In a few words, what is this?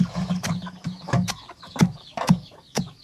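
knife chopping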